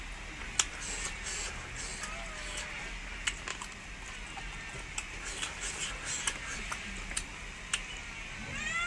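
Close-up eating sounds, with scattered sharp clicks of chewing and lip smacks as rice and pork are eaten by hand. About eight and a half seconds in, a cat meows once, rising and falling in pitch, with a faint shorter meow earlier.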